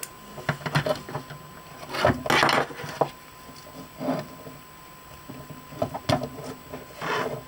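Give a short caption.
Handling noise from wiring a lamp cable onto a small circuit board: scattered clicks, taps and rustles of wire and board.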